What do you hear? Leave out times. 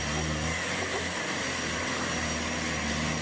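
Off-road 4x4's engine running hard under load as the vehicle climbs a steep dirt slope, a loud steady drone over a dense noise.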